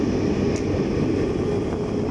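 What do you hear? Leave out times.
RER MI79 electric train pulling out of a station and accelerating away.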